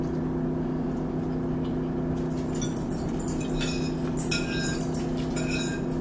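Forks clinking and scraping on plates during a meal: a run of light, sharp clicks in the second half, the loudest about four seconds in, over a steady low hum.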